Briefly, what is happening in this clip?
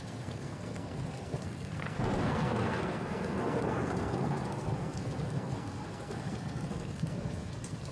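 Steady rain falling on foliage.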